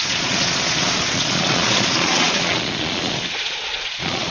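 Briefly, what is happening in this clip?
Chicken pieces frying in oil in a frying pan over a campfire.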